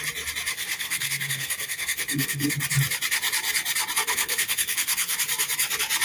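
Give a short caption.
Derwent pastel pencil scribbling small circles on Pastelmat paper.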